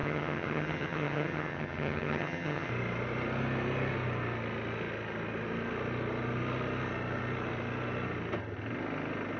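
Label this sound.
ATV engine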